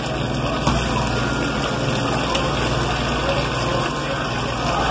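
Plantain slices sizzling steadily in melted butter in a frying pan, with a couple of faint ticks as more slices are laid in.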